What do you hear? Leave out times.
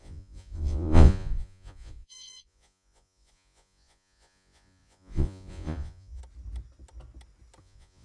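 Taxi car door and a passenger climbing out.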